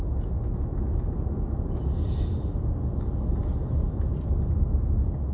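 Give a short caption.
Steady low rumble of a car driving, road and engine noise heard from inside the cabin.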